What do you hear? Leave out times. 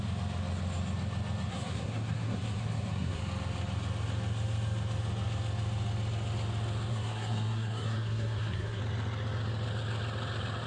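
CSX freight train passing close by.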